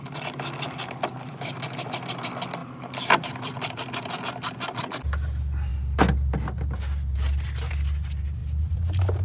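Quick, uneven clicking of a hand tool turning the lower airbox's mounting bolt into its grommet. About halfway through this gives way to a low wind rumble on the microphone, with a few knocks of plastic parts being handled.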